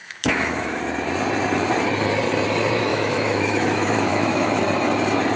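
Handheld butane gas torch lit with two clicks, the second about half a second in, then its flame burning with a steady rushing hiss while it preheats a wood stove's stovepipe.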